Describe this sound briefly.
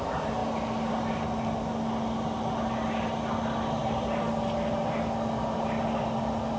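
Kawasaki C151 metro train running at speed, heard from inside the carriage.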